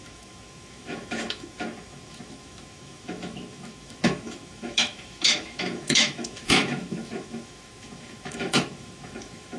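Irregular light clicks and knocks of hands working a small plastic orifice into the metal transmission case. The clicks are sparse at first, then cluster about halfway through, the sharpest one about six and a half seconds in.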